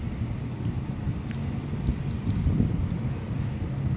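Wind buffeting the microphone outdoors, a low rumble with a steady low hum underneath and a few faint clicks.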